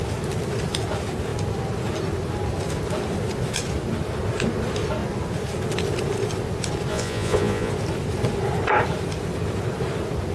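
Knitting needles clicking and tapping against each other as stitches are bound off by hand. A few sparse, short clicks, the loudest about nine seconds in, over quiet room tone.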